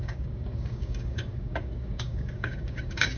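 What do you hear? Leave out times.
Scattered small metallic clicks and taps as metal modules and fittings inside a microwave down converter's chassis are handled.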